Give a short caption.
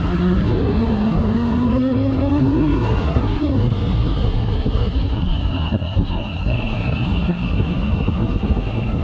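Sport motorcycle engine heard from the rider's seat, accelerating hard.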